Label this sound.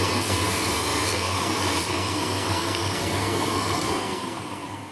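spindle sander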